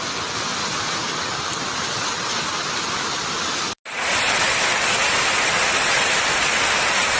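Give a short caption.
Steady rushing of a fast, muddy flood river.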